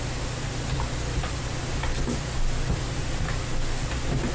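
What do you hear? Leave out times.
Typing on a computer keyboard.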